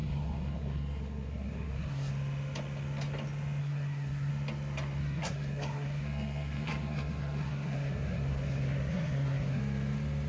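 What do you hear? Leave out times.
2010 Takeuchi TB175C midi excavator's diesel engine running steadily.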